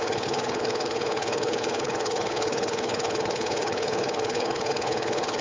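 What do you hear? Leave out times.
Home-movie cine film projector running steadily: a constant mechanical whirr with no change in pitch or level.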